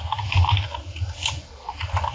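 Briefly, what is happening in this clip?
Computer keyboard typing.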